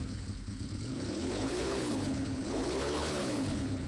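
A vehicle engine running and revving twice: its pitch swells up and falls back about two seconds in, and again about a second later.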